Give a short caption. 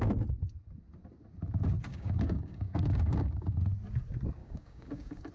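Knocks, bumps and rustling as a canoe is hoisted onto a portager's shoulders and carried, with loud low rumbling handling and wind noise on the microphone.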